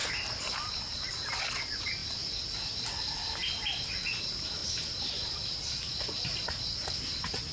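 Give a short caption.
Steady high-pitched drone of insects (crickets or cicadas), with scattered short clicks and taps and a few brief bird chirps.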